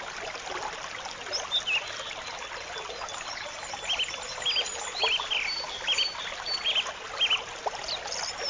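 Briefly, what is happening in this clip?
Great tits in a nest box: faint, high, thin peeps and chirps come again and again, over a steady crackling rustle of nest material and hiss.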